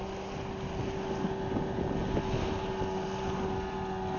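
Outboard motor of a 10-ft mini power boat running at high speed with a steady engine note as the boat planes past, over the rush of water and spray.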